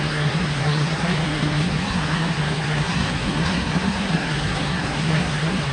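Steady splashing and bubbling of circulating water in a koi fry tank, over a steady low hum.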